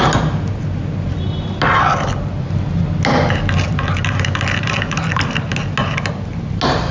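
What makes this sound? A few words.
ladle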